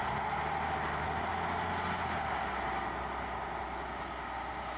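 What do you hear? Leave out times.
High-floor diesel bus pulling away and driving off.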